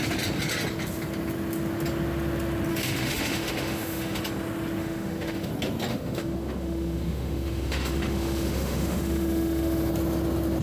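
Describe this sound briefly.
Cat 308E mini excavator running and working.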